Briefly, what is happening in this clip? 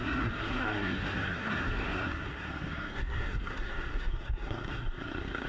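Honda CRF450 motocross bike's single-cylinder four-stroke engine, through a Yoshimura twin exhaust, revving hard and dropping off again and again as the rider accelerates and shuts off around a dirt track. It is heard close up from the bike, with scattered knocks and clatter over bumps.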